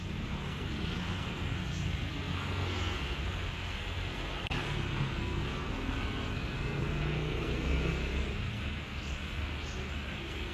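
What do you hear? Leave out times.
Road traffic ambience: vehicle engines running and passing, with a few short high chirps.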